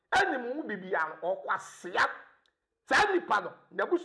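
Speech only: a man talking loudly and forcefully, in two stretches separated by a short pause.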